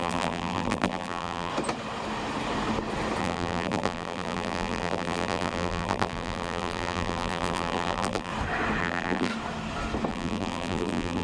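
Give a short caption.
Taiwan Railways Chu Kuang express passenger car running at speed, heard from the rear parlor car: steady rumble of wheels on rail with irregular clicks over rail joints and a steady low hum.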